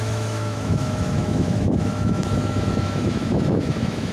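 Motorized wooden dugout canoe under way: a steady engine hum with water rushing along the hull. From about a second in, uneven gusts of wind buffet the microphone.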